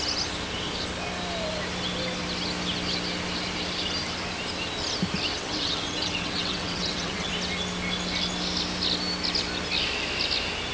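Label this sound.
birds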